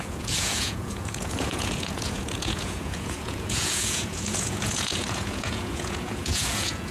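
Clumps of packed baking soda crushed and crumbled between the hands, crunching in a few soft, hissy bursts with sharp crackles in between as the powder breaks apart and sifts through the fingers.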